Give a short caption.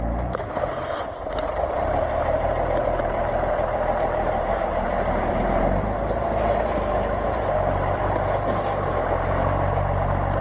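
Modified Jeep Cherokee on oversized mud tyres running its engine steadily under load as it works through a deep mud rut, the engine note rising and falling slightly.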